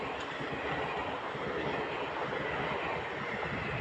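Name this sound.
train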